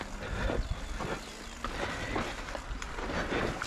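Mountain bike riding over rough trail, clattering with many irregular knocks and rattles over a steady low rumble.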